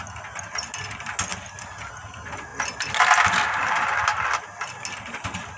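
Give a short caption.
Steel balls let out of a Meccano model funicular car in groups, clattering in metal.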